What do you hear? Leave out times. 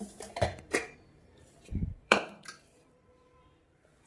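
Stainless-steel pots, lids and plates clinking and knocking against one another and the stovetop, in scattered separate knocks.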